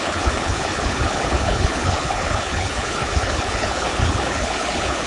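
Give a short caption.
Steady rush of a mountain stream.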